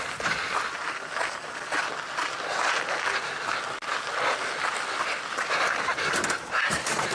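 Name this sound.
footsteps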